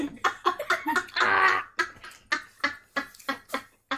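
Children giggling and laughing, over a run of sharp crunches as hard baked cheddar cheese crisps are bitten and chewed.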